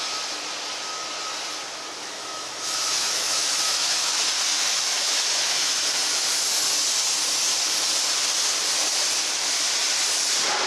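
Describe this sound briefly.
Steady hissing background noise with a faint high whine.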